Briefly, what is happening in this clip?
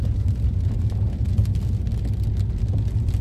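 Steady low rumble of a car's engine and tyres on a wet road, heard from inside the cabin, with rain hitting the car as faint scattered ticks.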